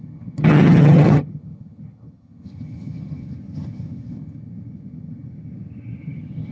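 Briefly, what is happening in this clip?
Car road and wind noise while the car is moving.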